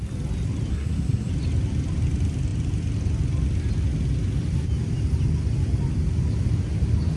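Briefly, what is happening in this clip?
Iron shots on a driving range.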